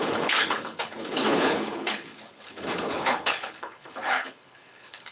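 Plywood doors of a small tool-storage cabinet being opened and shut, a run of wooden knocks and sliding scrapes.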